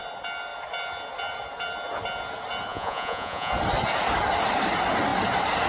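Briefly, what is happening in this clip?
Electric train running on rails.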